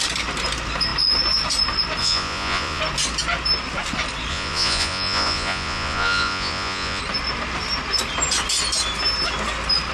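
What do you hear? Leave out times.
Caterpillar tracked hydraulic excavator running steadily while digging dry earth, with scattered clanks and knocks from the bucket and tracks.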